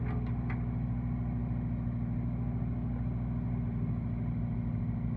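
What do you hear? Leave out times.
Bobcat 328 mini excavator's diesel engine running steadily as the machine tracks and works its boom.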